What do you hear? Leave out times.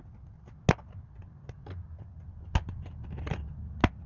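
Die-cut pieces of a 3D cardboard puzzle being pressed out of their sheet by hand: irregular crisp snaps and clicks, with the card rubbing and scraping in between.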